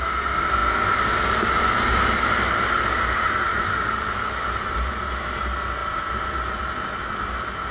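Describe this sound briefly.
Sport motorcycle riding along a road, engine and wind noise on the helmet microphone.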